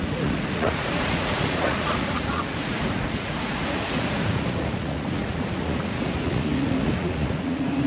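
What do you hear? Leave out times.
Small waves washing onto a sandy beach, with wind buffeting the microphone.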